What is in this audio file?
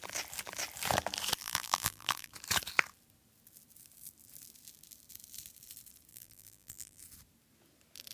The sound of a body being teared apart and stabbed. This sound was recreated with a paprika.